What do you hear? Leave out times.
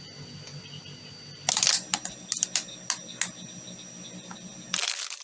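Metallized plastic snack wrapper crackling as it is handled and turned over.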